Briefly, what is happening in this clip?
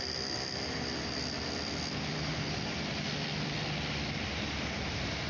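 Road traffic passing: a coach bus's engine and tyres going by over a steady rush of road noise.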